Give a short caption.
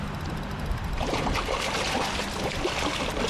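Hooked jack crevalle thrashing at the surface beside a kayak.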